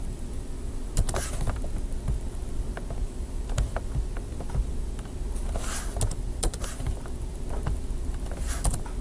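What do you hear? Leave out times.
Scattered computer keyboard keystrokes and mouse clicks, with a few louder clicks, over a steady low background hum.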